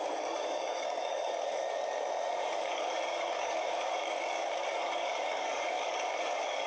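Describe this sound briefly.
Sense Hobby ESS-Air sound unit in a model Spitfire Mk XIV playing a simulated aircraft piston engine through its speaker.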